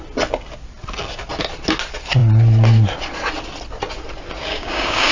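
Cardboard box end being opened by hand: a few sharp clicks and taps from the card, then paper and card packaging rustling and sliding near the end. A man's short low hum a little before the middle.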